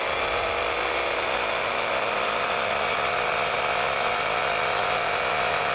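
Rotary hammer drill with a 10 mm bit boring a hole into a wall, starting suddenly and running steadily at full speed.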